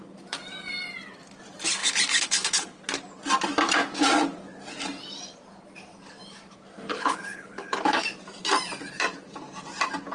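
Plywood panels scraping and knocking together as a slot-jointed plywood box is pulled apart and refitted by hand, with a few short squeaks whose pitch rises and falls near the start.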